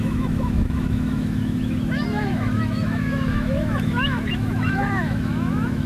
Norrmjöle. Beach scene.
Beach scene. Children. Lesser Plover. Gulls. Talking. Reading (page-turning). Motor-boat keynote in background.
Umeå, Sweden, June 2011